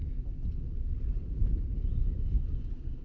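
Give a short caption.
Low, uneven rumble of wind and water around a small boat drifting at sea, with a few faint clicks.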